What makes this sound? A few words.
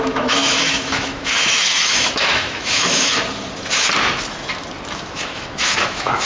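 boiler tube brush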